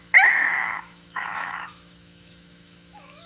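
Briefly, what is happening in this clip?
Beagle puppy crying.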